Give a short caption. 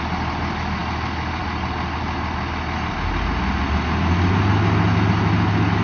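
Shantui DH17C2 bulldozer's diesel engine running.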